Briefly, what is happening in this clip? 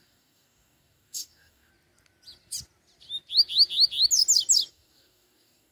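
Double-collared seedeater (coleiro) singing.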